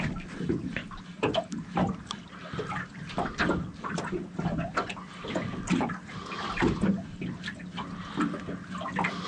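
Small waves lapping and slapping against the hull of a small boat, a run of irregular light splashes over a steady low hum.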